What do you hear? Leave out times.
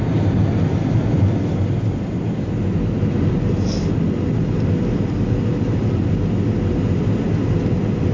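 Steady roar of engine and airflow noise inside the cabin of an Airbus A321 airliner.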